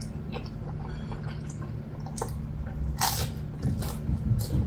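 A person chewing a mouthful of cheese-topped baked bread, faint, with small wet mouth clicks. A short breathy rush of air comes about three seconds in.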